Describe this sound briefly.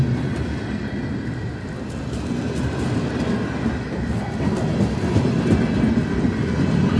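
Freight train cars rolling past close by.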